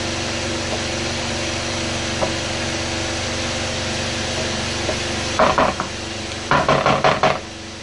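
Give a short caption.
Food frying in a pan with a steady sizzle, while a wooden spatula stirs it, scraping and tapping against the pan in several short runs of quick strokes.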